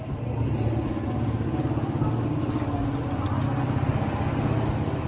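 A motor engine running steadily with a low hum, swelling in loudness about a second in and easing off near the end.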